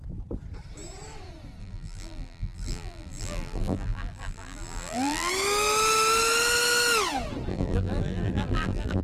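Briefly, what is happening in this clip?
RC ducted-prop plane's motor whining in short rising-and-falling throttle swells.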